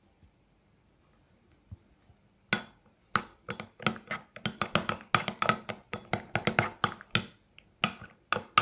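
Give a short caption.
Metal spoon clinking and scraping against a ceramic mug while stirring thick mayonnaise, in irregular bursts.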